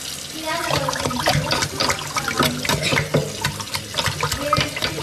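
Water sloshing and splashing in a stainless steel sink as a hand stirs it around the drain, with irregular splashes from about half a second in.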